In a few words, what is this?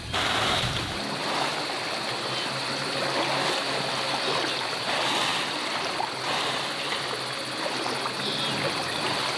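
water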